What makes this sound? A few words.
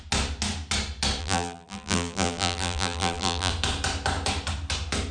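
rubber mallet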